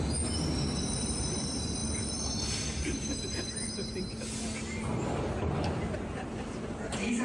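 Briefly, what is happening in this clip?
Berlin U-Bahn train running in an underground station.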